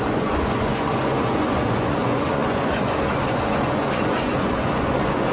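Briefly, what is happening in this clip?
Narrow-gauge forest railway train heard on board: the diesel locomotive's engine running steadily under load, with the continuous rumble of the passenger cars rolling on the 762 mm track and a few light clicks from the rails.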